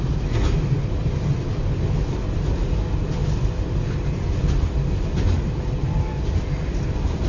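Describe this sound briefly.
A train heard from aboard, running with a steady low rumble and a few clicks of the wheels over rail joints.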